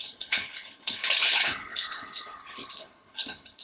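Whole spices (cinnamon stick, cardamom and cloves) crackling in hot oil in a pot, with scattered small pops. About a second in comes a louder hiss, followed by a drawn-out squeal that falls slightly in pitch for about a second.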